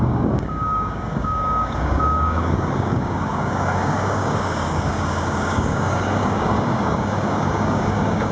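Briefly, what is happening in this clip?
Diesel engines of a Case tracked excavator and a wheel loader running steadily under load during demolition work.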